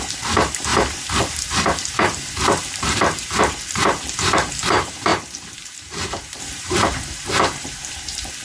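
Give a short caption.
Kitchen knife slicing a head of cabbage on a plastic cutting board.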